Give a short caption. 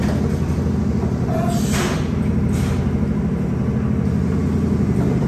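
Automatic stretch blow molding machine running with a steady low hum.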